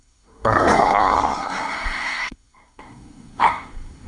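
A dog growling loudly for about two seconds, starting and stopping abruptly with a moment of dead silence before and after it.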